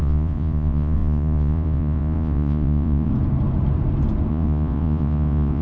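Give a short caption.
BMW 330d Touring's three-litre straight-six diesel engine and road noise heard inside the cabin while it is driven hard on a race track.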